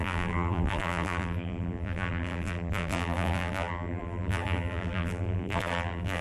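Supermarket background sound: a steady low hum with scattered clacks and rustles, and faint voices.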